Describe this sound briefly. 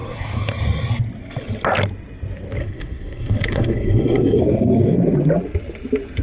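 Muffled water sloshing and bubbling heard through an underwater camera housing just below the surface, rising and falling in swells.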